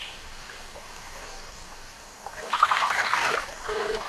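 Water splashing and sloshing as a giant otter swims at the surface, starting about two and a half seconds in after a faint quiet stretch.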